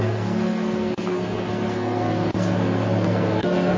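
A steady low mechanical hum of several held tones, broken twice by a short click and dropout.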